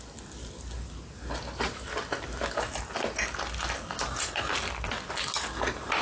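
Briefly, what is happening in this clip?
Close-miked biting and chewing of a fried dumpling: steady crisp crunches and wet mouth clicks.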